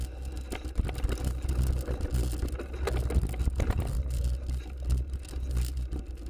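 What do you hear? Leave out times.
A bike ride down a rough dirt trail heard through an action camera's microphone: a continuous low rumble of wind buffeting with constant rattling and crunching from the tyres and the bike jolting over the ground.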